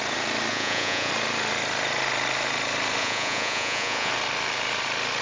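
Walk-behind gas snowblower engine running steadily while it is pushed through deep snow, the chute throwing snow.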